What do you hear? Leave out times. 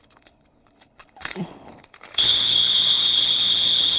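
Light clicks and key jangling at a Simplex T-bar pull station.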